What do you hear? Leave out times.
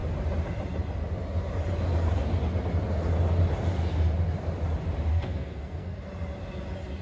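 Enclosed autorack freight cars rolling past at close range: a steady rumble and clatter of steel wheels on the rails.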